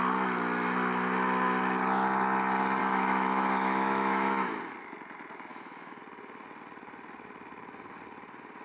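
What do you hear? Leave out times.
A four-stroke model airplane engine running on the ground.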